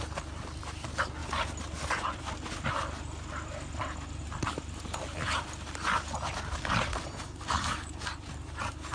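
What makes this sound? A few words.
dog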